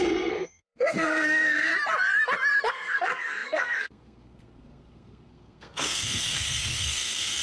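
A person laughing in short repeated bursts, then after a brief pause a steady hiss.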